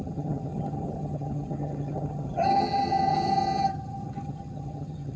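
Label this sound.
man shouting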